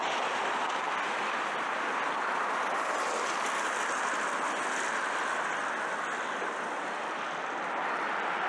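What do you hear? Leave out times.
Noise of busy street traffic, a steady wash of passing vehicles, noisy.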